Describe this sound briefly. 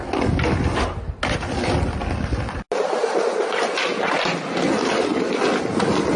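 Skateboard wheels rolling over concrete and paving slabs, with the clacks of boards popping and landing tricks. The sound changes abruptly several times as one clip cuts to the next.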